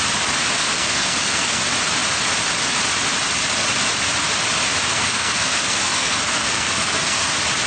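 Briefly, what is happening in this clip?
Steady rushing-water hiss, even and unbroken throughout.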